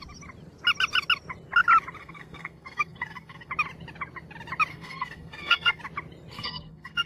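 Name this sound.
bird call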